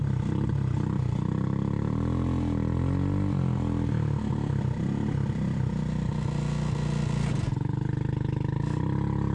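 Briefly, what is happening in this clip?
A Yerfdog Spiderbox buggy's 150cc GY6 single-cylinder four-stroke engine with CVT transmission runs under load while driving.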